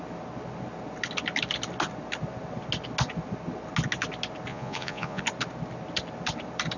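Typing on a computer keyboard: several runs of quick, soft keystrokes with short pauses between, starting about a second in, a few single keys struck harder.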